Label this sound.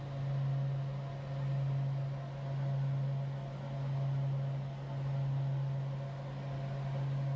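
blower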